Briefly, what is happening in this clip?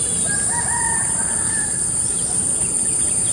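Field ambience: a steady high insect drone.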